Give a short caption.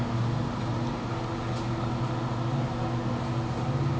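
Steady low machine hum, even throughout.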